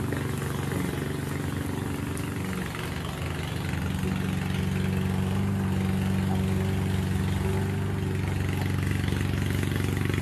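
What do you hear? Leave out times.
Engine of a Vigorun VTC55090 remote-control mower running steadily.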